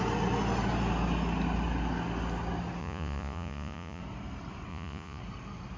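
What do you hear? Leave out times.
Semi trucks passing on a highway one after another, their diesel engines droning low, with passing car traffic in between.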